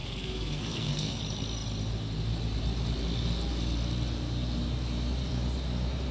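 Truck engine idling steadily, with a hiss over it.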